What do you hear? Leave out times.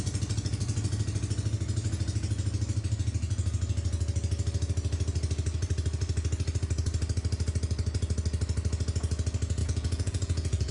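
Yamaha NMAX scooter's single-cylinder engine idling steadily through an aftermarket exhaust.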